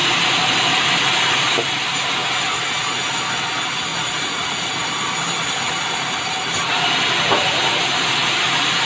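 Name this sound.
band saw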